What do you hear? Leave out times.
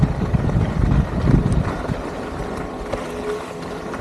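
Wind buffeting a helmet-mounted camera's microphone while skiing downhill on a groomed piste.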